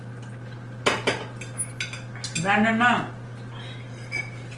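Forks clinking and scraping on dinner plates, a few sharp clinks starting about a second in, with a brief voiced sound from someone at the table around the middle.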